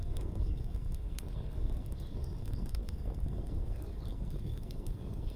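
Open wood fire of sticks and twigs crackling, with irregular sharp pops and clicks over a steady low rumble.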